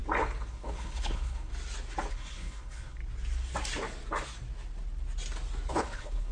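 Pages of a paper colouring book being turned and handled, with soft paper rustles and light taps every second or so.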